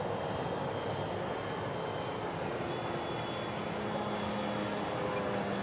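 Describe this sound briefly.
Electric ducted fan of a Freewing T-33 Shooting Star RC jet running in flight overhead: a steady rushing whine.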